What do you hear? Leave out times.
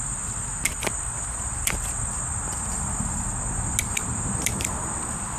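Hand pruning shears snipping fig cuttings, short sharp clicks mostly in quick pairs, several times. Under them is a steady high-pitched drone of insects.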